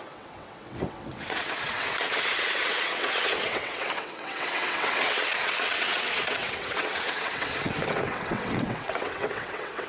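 Radio-controlled HPI Sprint 2 drift car with a brushless motor, its drift tyres hissing as they slide across asphalt; it sweeps close twice, about one and a half and five and a half seconds in, then fades away.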